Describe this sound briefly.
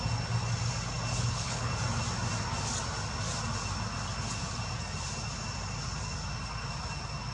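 Steady outdoor background noise.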